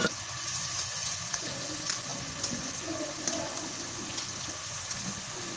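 Tomato and spice masala frying in oil in a metal pot, a steady gentle sizzle with a few faint light clicks.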